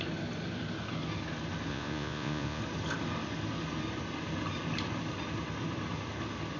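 Steady rushing hum of a steamer boiling hard on a lit gas burner, with steam pouring out of the open pot and a few faint clinks of metal.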